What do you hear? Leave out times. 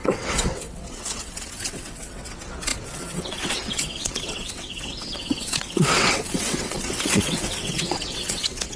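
Dry bamboo stems and brush rustling and crackling as someone pushes through a thicket, with irregular sharp snaps and clicks of twigs breaking and being clipped.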